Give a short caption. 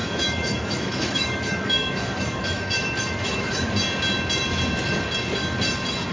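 Loaded coal hopper cars rolling slowly past, a steady rumble of steel wheels on the rails with occasional clicks. Several steady high-pitched tones run over it.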